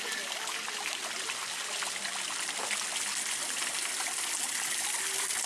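Public fountain's water splashing and trickling steadily into its stone basin, slowly growing louder.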